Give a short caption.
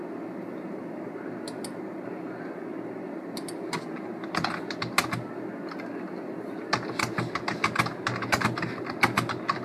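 Typing on a computer keyboard.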